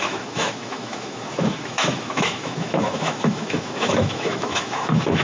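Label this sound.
taps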